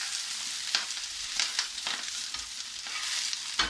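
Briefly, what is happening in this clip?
Chopped cavolo nero sizzling in a little oil in a frying pan as it is stirred and turned, with a utensil scraping and clicking against the pan.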